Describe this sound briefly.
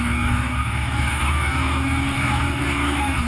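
Legend car's Yamaha four-cylinder motorcycle engine at racing speed, heard on board.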